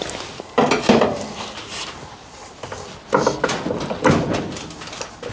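Sharp metal clanks and knocks in three bunches, about a second in, past three seconds and just past four seconds, as vice grips are set to clamp the car's rocker panel to the floor pan.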